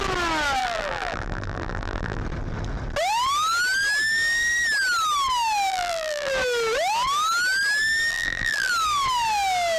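A siren wailing: its tone sweeps up over about a second and a half, then slides back down over about two seconds, repeating about every four seconds. About one and a half seconds in, the siren drops out for nearly two seconds, leaving only a low rumble of road and engine noise.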